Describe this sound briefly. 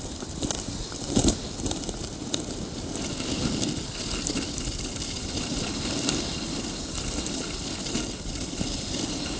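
Riding noise of a bicycle picked up by a handlebar-mounted camera: a steady rattle and crackle of the bike and road surface.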